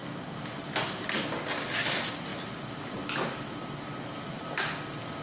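Handling noises of clear plastic tubing being fitted into a bubble detector and clamp on a heart-lung machine: several sharp clicks spread through, with a brief rustle about two seconds in, over a steady room hum.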